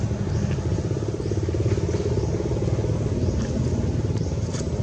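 A motor engine running steadily, with short high chirps repeating about once a second over it.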